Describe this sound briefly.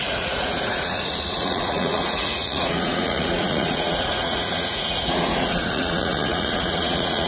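Brazing torch flame hissing steadily as it heats a copper pipe joint.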